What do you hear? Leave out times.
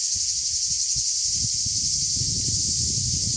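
A dense chorus of cicadas buzzing steadily at a high pitch, with intermittent low rumbles underneath.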